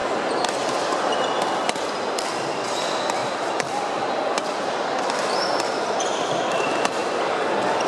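Badminton rackets striking shuttlecocks, sharp cracks at irregular intervals, with sneakers squeaking briefly on the court floor, over the steady din of a busy sports hall.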